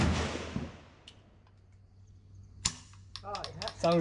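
A single AK-47 shot fired on semi-automatic, its report ringing out and fading over about a second. A sharp click follows nearly three seconds in.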